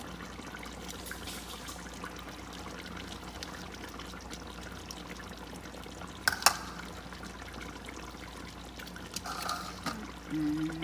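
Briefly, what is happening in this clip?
Fish in sauce simmering in a pot, a steady low bubbling and trickling.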